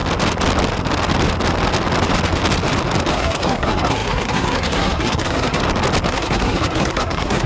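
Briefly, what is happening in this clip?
Aeronca Chief light plane's piston engine and propeller running steadily as the plane taxis, with wind noise rushing across the fuselage-mounted camera's microphone.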